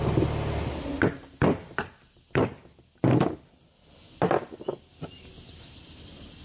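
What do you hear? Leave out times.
A series of sharp knocks as a cast steel steering knuckle and metal parts are handled and set down on a wooden workbench.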